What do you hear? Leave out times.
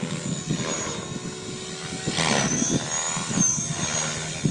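Align T-Rex 550 electric RC helicopter flying manoeuvres: its rotor blades whoosh and chop in pulses over a thin high motor whine that dips and wavers in pitch.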